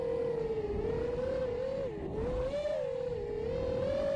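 FPV racing quadcopter's brushless motors and propellers whining, the pitch rising and falling several times as the throttle changes through the turns, over a low rush of air.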